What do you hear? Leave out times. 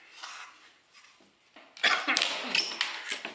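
Wooden epoxy-casting molds and clear plastic storage bins handled on a wooden workbench.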